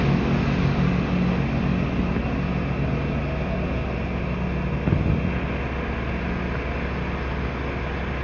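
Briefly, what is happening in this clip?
An engine running steadily at idle, a low hum that slowly fades.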